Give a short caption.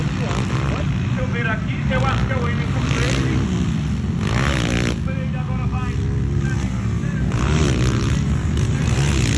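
230cc dirt bike engines racing, revving up and down as the bikes accelerate and pass.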